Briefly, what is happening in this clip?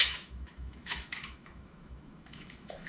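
Short clicks and scrapes in about four clusters, from a tape measure and windshield mounting brackets being handled on a motorcycle's front fork tubes.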